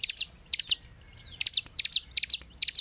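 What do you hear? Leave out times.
Bar-winged prinia (ciblek) singing: a fast, nearly continuous stream of sharp, high chirps, broken by a few brief pauses.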